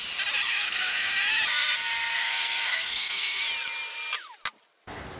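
Table saw ripping a rough white oak board into strips: a steady high-pitched whine and hiss from the blade cutting, which fades out after about four seconds, followed by a single click.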